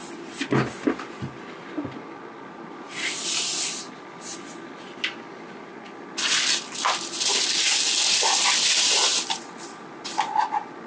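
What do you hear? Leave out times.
Close-up handling sounds of an unboxing.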